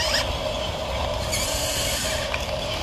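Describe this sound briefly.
Small electric motors and gearbox of a toy RC bulldozer whining in repeated bursts as it pushes gravel, the pitch wavering as the motor speed changes.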